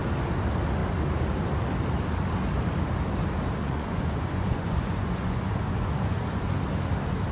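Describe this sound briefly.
Insects calling.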